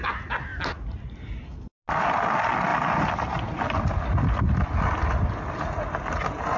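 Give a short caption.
Skateboard wheels rolling on pavement under a riding dog.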